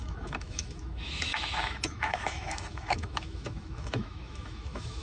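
Scattered light clicks and a brief rustle from hands working among parts in a car's engine bay, with one sharper click about one and a half seconds in.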